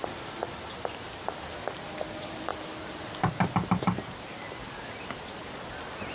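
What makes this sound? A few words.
footsteps and knocking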